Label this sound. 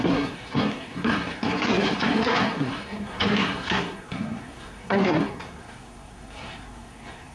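door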